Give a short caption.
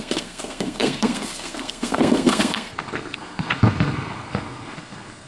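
Wrestlers' feet scuffing on a foam wrestling mat and bodies thumping onto it as a headlock takedown is run through, a string of irregular short knocks and scuffs.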